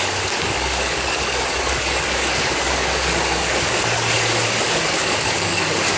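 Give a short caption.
Thunderstorm rain and wind making a dense, steady hiss.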